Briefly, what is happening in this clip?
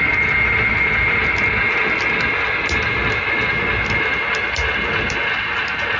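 Model freight cars rolling along the track: a steady whir with a faint high whine, and the wheels ticking lightly over the rails.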